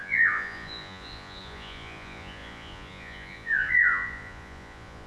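A songbird sings two short phrases about three and a half seconds apart, each dropping in pitch, with fainter high chirps in between over a quiet woodland background.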